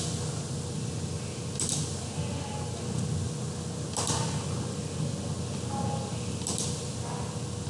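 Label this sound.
computer mouse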